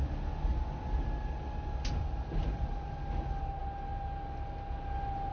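Optare Metrodecker double-decker bus on the move, heard from the upper deck: a low rumble with a steady whine that slowly drifts lower in pitch, and a single click about one and a half seconds in.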